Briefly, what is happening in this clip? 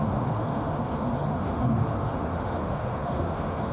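Low, steady rumble of an approaching CSX freight train's diesel locomotives, with a steady high-pitched tone above it.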